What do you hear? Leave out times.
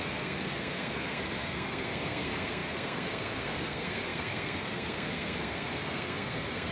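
Waterfall and rushing mountain stream: a steady, unbroken rush of water.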